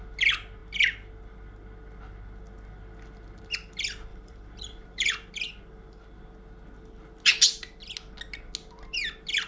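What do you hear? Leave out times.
Budgerigar chattering.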